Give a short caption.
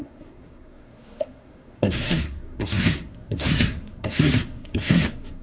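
Hands rubbing and scraping at trading-card packaging in a steady rhythm.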